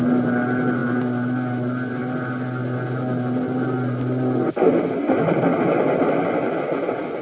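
Aircraft engine drone, a steady, low, pitched hum, cut off abruptly about four and a half seconds in and replaced by a rough, rushing noise.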